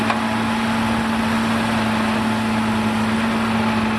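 Heavy six-wheeled dump truck's diesel engine running steadily, with a constant hum, while the raised bed tips out a load of sand.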